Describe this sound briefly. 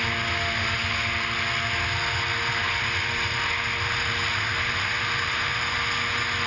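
Racing runabout jet ski engine running at high revs over a steady rush of water and wind.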